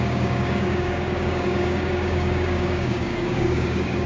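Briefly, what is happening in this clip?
UTB 650 tractor's four-cylinder diesel engine running steadily under load, pulling a plough through the soil, heard from inside the cab.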